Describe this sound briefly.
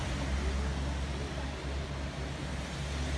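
Outdoor background noise.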